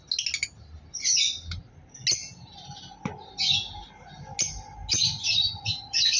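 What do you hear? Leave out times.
Caged lovebirds chirping: a string of short, high-pitched calls repeated throughout.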